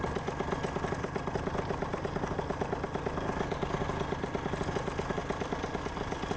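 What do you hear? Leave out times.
Paramotor engine running close by.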